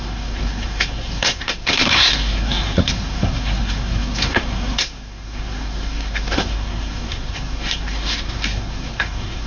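Kraft cardstock being handled and pressed flat on a tabletop: a scatter of sharp taps and clicks, with a short paper rustle about one and a half seconds in, over a steady low hum.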